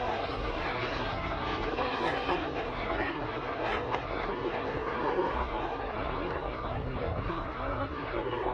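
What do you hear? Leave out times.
Canadair CT-114 Tutor jets, each powered by a single turbojet, flying past at an air show, with loud, steady jet noise that takes on a slow phasing sweep as they pass.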